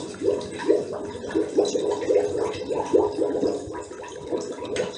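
Air blown out through the nose underwater, bubbling and gurgling in an irregular run of bubble bursts, about three a second.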